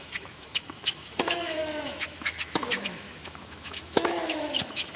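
Tennis rally on a hard court: racket strikes on the ball about every second and a half, most of them with a player's short, falling grunt, and brief shoe squeaks between the strokes.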